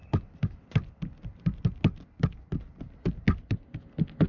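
Hands patting and pressing roof patch tape down onto a travel trailer's roof to make it adhere: a quick, even run of dull thumps, about four a second.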